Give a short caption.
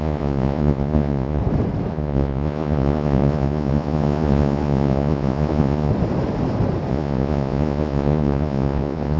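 Steady wind and road noise of a car driving, a continuous low rumbling rush with wind buffeting the microphone.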